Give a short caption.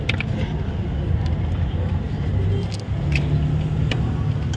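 Steady low hum under scattered light clicks and metal taps from hands working around the engine's drive belt and pulleys.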